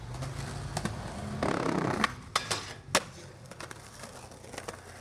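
Skateboard wheels rolling on pavement with a steady rumble. Between about one and three seconds in there is a short rough scrape and several sharp clacks of the board, the loudest near three seconds.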